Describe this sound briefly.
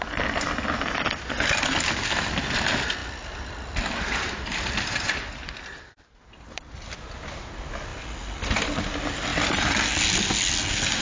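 Mountain bikes rolling down a wooded dirt track, tyres crunching over dry leaves and dirt, with sharp knocks and rattles from the bikes over roots and drops, over a low rumble of wind on the microphone.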